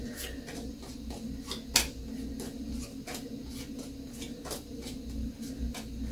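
Board-game cards being dealt face down onto a table one at a time: soft, irregular taps and slides of card on card, roughly two a second, with one sharper tap about one and a half seconds in, over a faint steady hum.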